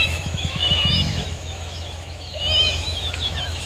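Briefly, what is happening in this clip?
Outdoor rural ambience full of small birds chirping and trilling.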